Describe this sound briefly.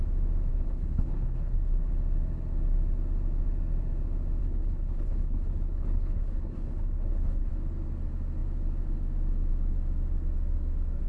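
Truck engine running while driving, heard from inside the cab as a steady low drone.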